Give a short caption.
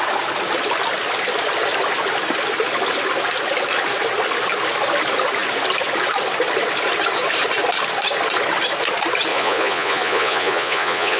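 Shallow stream trickling steadily over stones.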